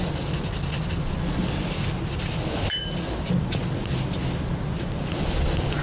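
Paintbrush stroking across wet paper, a faint soft rubbing, with one sharp click about two and a half seconds in.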